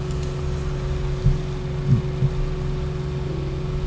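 A steady low hum with a faint steady tone running through it, with a few faint short sounds about one and a half to two and a half seconds in.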